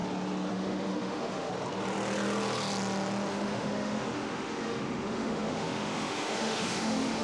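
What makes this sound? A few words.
race car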